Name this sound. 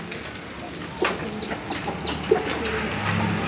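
pigeon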